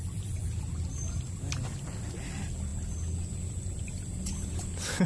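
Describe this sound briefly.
Steady low rush of flowing stream water.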